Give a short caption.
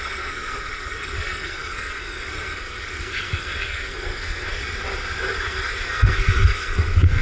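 High-pressure washer wand spraying water at a self-service car wash, a steady hiss under rumbling low buffets on the microphone.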